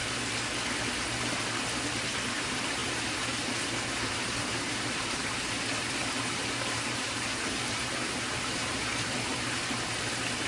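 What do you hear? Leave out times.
A steady, even rushing noise that does not change, with no distinct knocks or calls in it.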